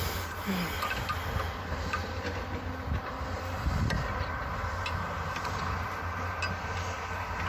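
Scattered small clicks and taps of hand tools on metal parts, with a louder knock about four seconds in, over a steady low rumble of wind on the microphone.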